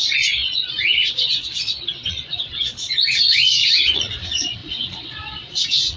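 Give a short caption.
A flock of caged cockatiels chirping and chattering, many short calls overlapping, in bursts with brief lulls.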